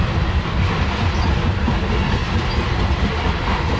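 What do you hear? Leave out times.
Loaded coal train's cars rolling past.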